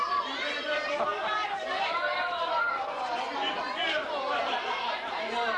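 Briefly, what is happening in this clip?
Several people talking at once: indistinct conversational chatter.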